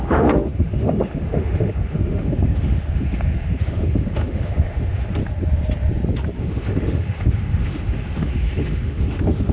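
Wind buffeting a phone microphone: an uneven low rumble that rises and falls without pause.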